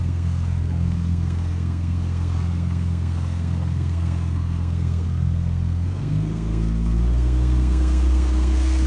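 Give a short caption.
Fishing boat's engine running steadily, with water rushing along the hull.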